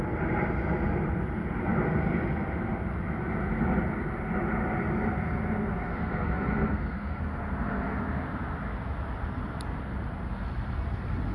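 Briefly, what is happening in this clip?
Airbus A350 turbofan engines climbing out after takeoff: a steady, continuous jet engine noise with faint tones drifting slowly in pitch as the airliner passes overhead.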